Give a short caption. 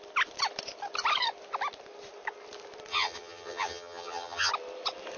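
Wet smacking, sucking and chewing sounds of people eating curried fish and roti with their hands: an irregular run of short squeaky clicks over a faint steady hum.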